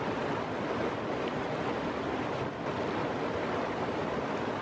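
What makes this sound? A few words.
river rapids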